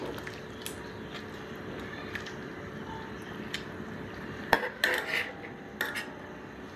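A metal ladle and tongs clink and scrape against a large steel wok as cooked chicken pieces are lifted out of the simmering curry. A few sharp clinks, the loudest about four and a half to six seconds in, sit over a steady background hiss.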